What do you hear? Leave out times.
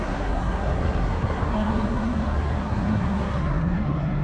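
Steady rush of wind and road noise from riding a Trek Farley fat bike.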